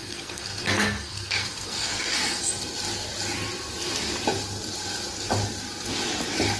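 Wooden spatula stirring fusilli pasta in tomato sauce in a nonstick frying pan, with a steady sizzle and several knocks and scrapes of the spatula against the pan.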